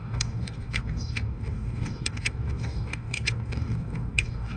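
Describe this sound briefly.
Light metallic clicks and clinks of a 7/16 open-end wrench working the bolt of a battery cable terminal, scattered irregularly. The terminal is being refitted after a loose, poorly made connection left the van unable to start.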